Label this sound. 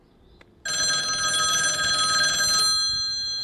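telephone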